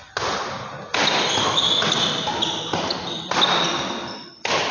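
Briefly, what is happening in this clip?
A badminton rally.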